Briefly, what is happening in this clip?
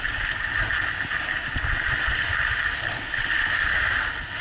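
Skiing down a groomed slope: a steady scraping hiss of edges sliding on packed snow, swelling and fading, with wind buffeting the microphone underneath.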